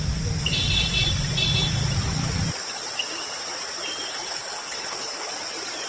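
Open-air pond ambience: a steady high insect drone with short, repeated chirps over it, and a low rumble, like wind on the microphone, that drops away about halfway through and returns near the end.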